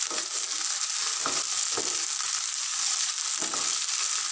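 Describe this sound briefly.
Sarson ka saag (mustard greens) sizzling as it fries in a non-stick frying pan, with a spatula scraping and tapping against the pan at irregular moments as the greens are stirred.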